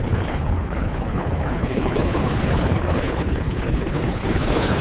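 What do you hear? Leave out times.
2016 Subaru WRX STI's turbocharged flat-four driven hard on a dirt rallycross course, heard from a hood-mounted camera: loud wind rushing over the microphone, with the engine and the tyres on loose dirt underneath.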